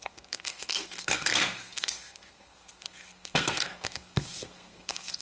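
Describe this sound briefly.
Foil Pokémon booster pack being cut open with scissors.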